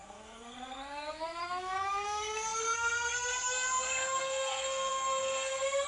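Nerf blaster's pair of motor-driven 3D-printed flywheels spinning up: a loud whine that climbs steadily in pitch and is still rising at the end. The noise comes from the printed wheels being slightly out of round and out of balance.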